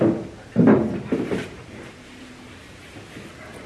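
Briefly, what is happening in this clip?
A string of thuds and knocks.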